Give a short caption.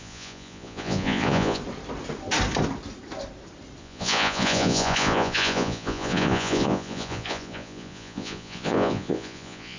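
Capuchin monkeys scampering and jumping around a bedroom: irregular knocks, thumps and rustling as they land on and move across furniture.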